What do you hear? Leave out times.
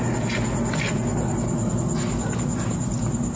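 Steady low hum inside a car cabin, with a constant high insect buzz from outside, like crickets, and a few faint clicks and rustles from eating and handling napkins.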